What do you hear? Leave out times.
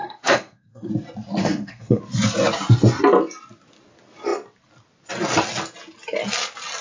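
Subscription crate being opened by hand.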